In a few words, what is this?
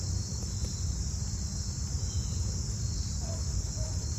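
insects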